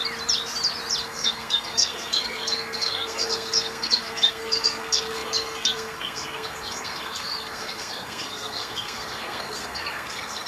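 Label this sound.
bird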